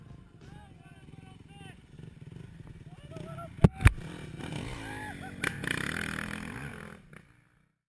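A dirt bike engine running, with indistinct voices over it. Two loud sharp knocks come about three and a half seconds in, as the helmet camera is handled. The sound fades out near the end.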